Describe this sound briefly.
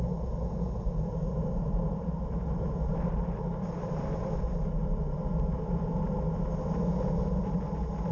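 Steady wind rush and road rumble from a fast descent, a loud, unbroken low roar with no let-up.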